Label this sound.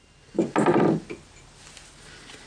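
hammer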